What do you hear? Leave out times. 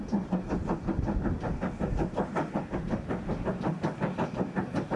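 Double-headed GWR steam locomotives working a train, with a fast, even rhythm of exhaust beats and wheel noise.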